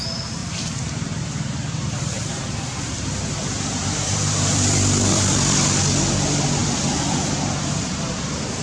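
A motor vehicle engine passing, growing louder towards the middle and then fading, over steady low background noise.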